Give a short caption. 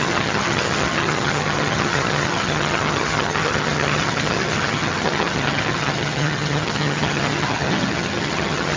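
Water from a stone-tiled indoor wall fountain pouring down the walls and splashing steadily into a shallow tiled pool, a continuous rain-like rush.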